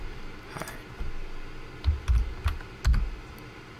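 Computer keyboard typing: about half a dozen uneven keystrokes, the loudest about three seconds in.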